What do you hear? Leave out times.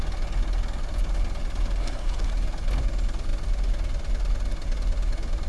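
Diesel engine of a light dump truck idling.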